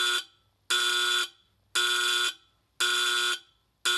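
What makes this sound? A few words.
alarm beacon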